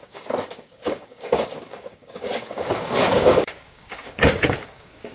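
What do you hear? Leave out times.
Irregular rustling and handling noises in short bursts.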